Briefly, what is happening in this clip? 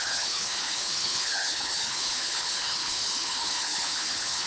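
Whoop-class FPV drone's small electric motors and propellers whining loudly and without a break. The pitch wavers up and down constantly with the throttle.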